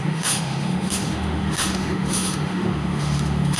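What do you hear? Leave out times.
A metal fork stirring washed raw rice in a plastic bowl: soft scraping through the grains, with about five sharp clicks as the fork strikes the bowl. A low steady hum runs underneath.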